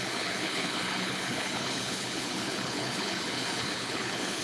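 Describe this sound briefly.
Medevac helicopter's turbine engines and rotor running with a loud, steady rush.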